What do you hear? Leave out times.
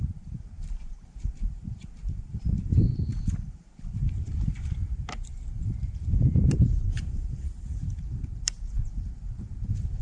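Wind buffeting an action-camera microphone, a rumble that rises and falls in gusts. Scattered light clicks and knocks from handling the fishing rod, reel and kayak run through it.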